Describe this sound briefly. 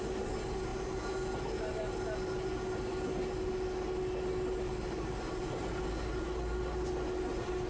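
SNCF X2200-series diesel railcar (X2230/X2232) running along the line: a steady engine and transmission hum over the low rumble of the train, its pitch sinking slightly.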